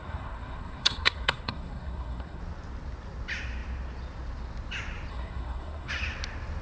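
A bird giving three short harsh calls, about a second and a half apart, in the second half. Earlier, about half a second in, come four quick sharp clicks, all over a steady low rumble.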